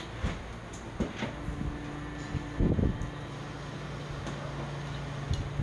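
A metal spoon clicking and scraping in a bowl of soup as a man eats, over a steady low hum that sets in after a second or so; one louder, duller knock about two and a half seconds in.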